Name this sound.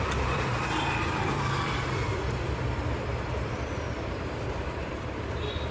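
traffic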